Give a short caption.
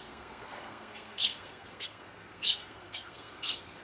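Eurasian tree sparrows chirping.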